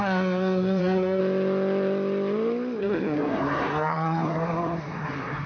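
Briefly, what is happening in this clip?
Rally car engines revving hard one after another, each climbing in pitch through a gear and dropping sharply at the shift, held at high revs as the cars accelerate past close by.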